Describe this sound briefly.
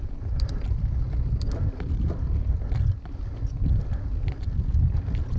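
Wind buffeting the microphone while a Yeti SB6 full-suspension mountain bike rides a dirt trail, its tyres rolling over dirt and dry leaves, with frequent knocks and rattles from the bike over bumps.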